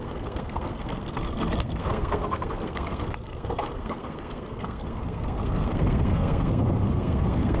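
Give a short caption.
Hardtail mountain bike descending a dirt trail: knobby tyres rolling over dirt and stones, with a heavy low rumble and a constant clatter of rattles and knocks from the bike. The noise eases in the last stretch as the bike reaches pavement.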